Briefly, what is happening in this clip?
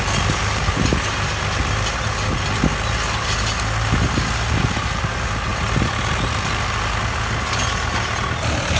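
Diesel engines of two farm tractors, a Mahindra 575 DI and a Swaraj 744, running steadily under load as they drag disc implements through the soil.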